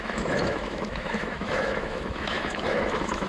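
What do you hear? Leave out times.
Mountain bike riding down a rocky singletrack: tyres rumbling and clattering over stones and roots, with wind buffeting the microphone.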